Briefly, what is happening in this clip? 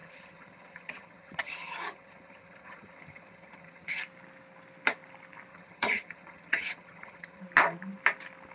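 A pot of beef offal soup boiling and bubbling.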